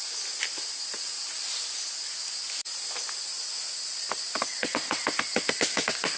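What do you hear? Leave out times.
Steady high drone of forest insects.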